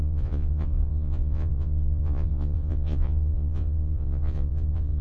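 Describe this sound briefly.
Rain falling, with many individual drops ticking irregularly over a low steady rumble.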